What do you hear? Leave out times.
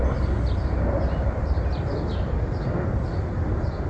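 Small birds chirping in short, quick high notes throughout.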